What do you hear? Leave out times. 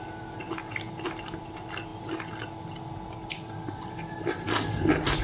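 Close-up eating sounds: chewing, lip smacking and wet mouth clicks as fried chicken and omelette are eaten by hand, the clicks coming irregularly throughout. A steady low hum runs underneath.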